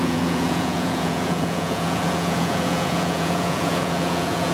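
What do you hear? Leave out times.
Cabin noise of a Cessna 172SP in flight: its four-cylinder Lycoming engine and propeller make a steady drone with the rush of air over the airframe.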